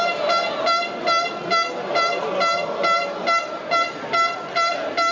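A horn sounding short, identical toots in a fast, even rhythm, about two and a half a second, over the murmur of a football crowd in the stands.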